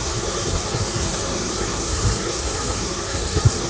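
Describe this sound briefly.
Steady background noise: a low rumble with an even hiss above it, without distinct events.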